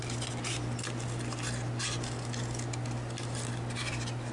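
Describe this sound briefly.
Small scissors snipping through cardstock in many short, irregular cuts, over a steady low hum.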